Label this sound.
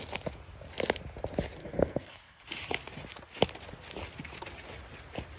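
footsteps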